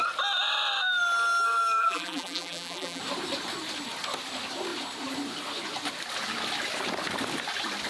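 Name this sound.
rooster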